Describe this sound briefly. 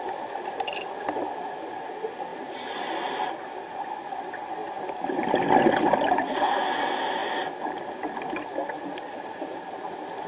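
Scuba diver breathing through a regulator underwater.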